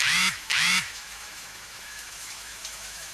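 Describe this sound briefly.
Steady rain falling on the yard and street.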